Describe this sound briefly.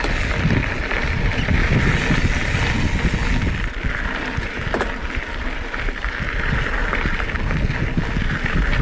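Specialized Epic 8 Evo mountain bike rolling over dry dirt singletrack: a steady tyre-on-dirt hiss with scattered clicks and knocks from the bike. Wind gusts on the microphone come and go.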